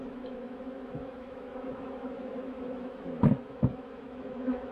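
Honeybees in a robbing frenzy: a steady, dense buzz of many wings from robber bees swarming an open hive. Two short thumps sound a little after three seconds in.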